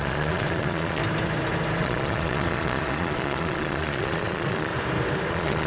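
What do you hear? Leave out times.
Four-wheel-drive vehicle driving over rough ground, heard from inside the cab: a steady engine hum whose note shifts a few times.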